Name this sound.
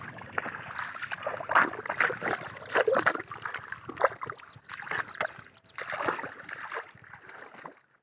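footsteps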